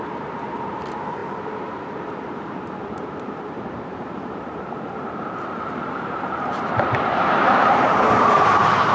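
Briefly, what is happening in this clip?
Road traffic.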